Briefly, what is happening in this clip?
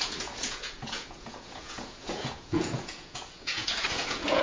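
Kraft cardboard jewelry boxes handled with faint taps and rustles.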